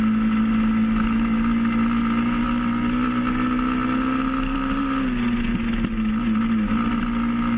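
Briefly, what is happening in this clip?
SSR 110 pit bike's small single-cylinder four-stroke engine running under way at a steady pace.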